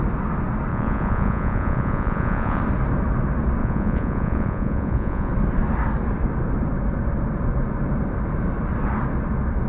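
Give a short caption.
Road noise inside a moving car's cabin: a steady low rumble of engine and tyres on asphalt.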